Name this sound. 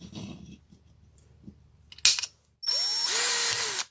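drill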